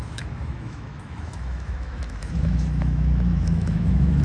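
A motor vehicle's engine running with a low steady hum, growing louder from about halfway in as it approaches.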